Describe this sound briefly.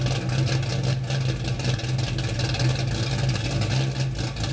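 The GTO's cammed LQ9 6.0-litre V8 starts.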